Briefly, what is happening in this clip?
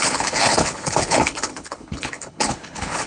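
Fingers scratching, tearing and crinkling at the cardboard door of a crystal advent calendar box as it is picked open, with scattered light taps and clicks.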